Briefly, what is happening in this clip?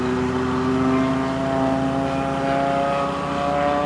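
Radio-controlled model airplane's engine and propeller flying past.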